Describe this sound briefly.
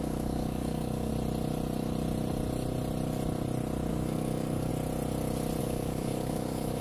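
Small outrigger fishing boat's gasoline engine running steadily at low speed, with no change in pitch or level.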